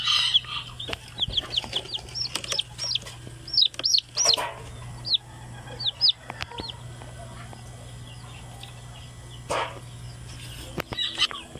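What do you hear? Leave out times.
Young chicks peeping in a brooder: runs of short, high chirps through the whole stretch.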